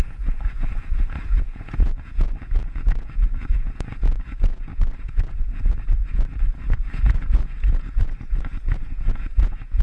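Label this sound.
wind noise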